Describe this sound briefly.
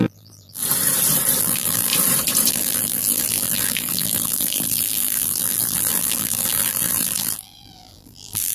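Kitchen tap running over mushrooms as they are rinsed by hand, the water splashing into a stainless steel sink. It comes in three stretches with brief silent breaks, the last one quieter as the water falls into a bowl of soaking mushrooms.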